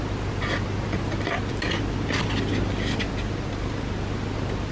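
Small craft scissors snipping cardstock: a few faint, short snips as the corners of small glue tabs are cut at an angle.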